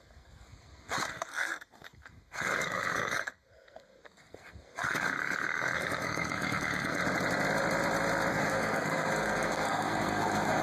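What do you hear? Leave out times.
Homelite two-stroke leaf blower being pull-started cold on half choke: a few short bursts from the starter pulls.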